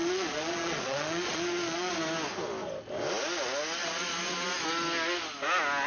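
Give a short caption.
Quad-bike (ATV) engines running as the machines pick their way down a muddy trail, their pitch rising and falling in a steady wavering pattern with the throttle.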